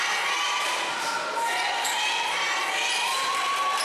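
Spectators and players calling out during a basketball game, many voices at once, with a basketball bouncing on the hardwood court.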